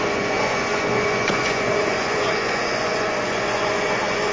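Excavator's engine running steadily, a constant mechanical hum with a single sharp click about one and a half seconds in.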